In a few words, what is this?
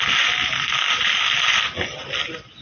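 plant material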